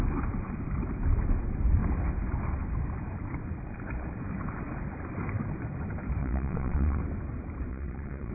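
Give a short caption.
Swimming-pool water splashing and lapping as a person swims arm strokes.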